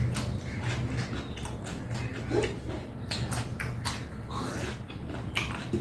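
Close-up mouth sounds of a person eating with the hands: wet chewing and lip smacking, with many short clicks and smacks.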